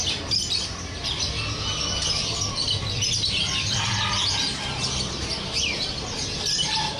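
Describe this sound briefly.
Dense chorus of many caged birds chirping and twittering at once, with louder single calls standing out now and then over a faint low hum.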